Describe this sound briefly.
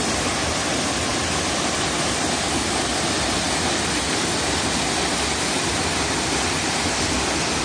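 Small waterfall pouring over rocks, a steady rush of falling water.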